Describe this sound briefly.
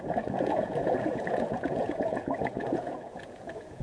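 Scuba diver's exhaled bubbles from a regulator, heard underwater.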